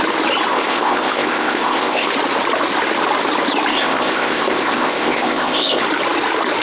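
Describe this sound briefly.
Soft, steady trickling of running water, like a small stream.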